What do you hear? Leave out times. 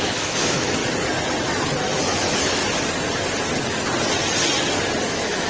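Steady, unbroken hiss and rumble of factory machinery running.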